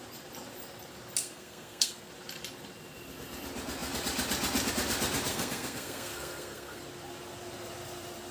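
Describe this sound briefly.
Steel gears and shafts clinking against the aluminium crankcase as a motorcycle gearbox is assembled by hand: a few light clicks early.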